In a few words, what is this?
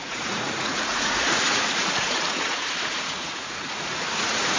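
sea waves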